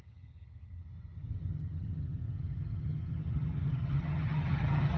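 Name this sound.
jet engine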